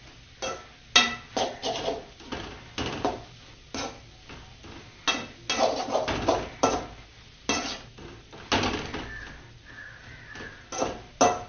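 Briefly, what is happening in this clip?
Metal spatula scraping and knocking against a metal kadai while stir-frying moringa leaves with scrambled egg, in irregular strokes with quick flurries, over a faint sizzle.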